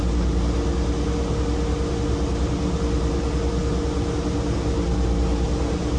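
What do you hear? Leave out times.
Cummins Westport ISL G natural-gas engine of a 2008 Orion VII NG CNG transit bus running, heard from inside the cabin as a steady low drone with a constant hum.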